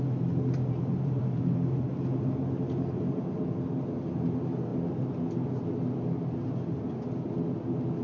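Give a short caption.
ATR 72-500's twin turboprop engines and propellers running while the airliner taxis, heard inside the passenger cabin as a steady multi-tone drone.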